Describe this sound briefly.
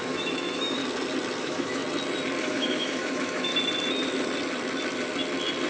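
Toy washing machine switched on with a couple of button clicks.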